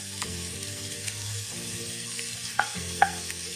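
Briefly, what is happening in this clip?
Chopped onion and chilies sizzling in hot oil in a stainless steel pot, with a wooden spoon stirring and tapping against the pot.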